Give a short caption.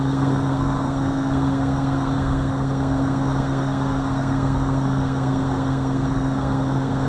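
Model airplane's motor and propeller running steadily at a constant pitch, heard on board.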